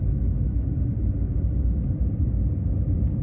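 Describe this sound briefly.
Steady low rumble of a jet airliner's engines and rushing air, heard from inside the passenger cabin during the final approach to landing.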